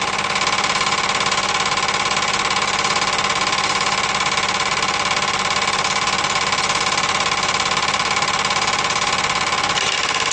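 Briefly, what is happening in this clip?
Film projector running steadily with a fast, even mechanical clatter and whirr, as an old silent amateur film is played.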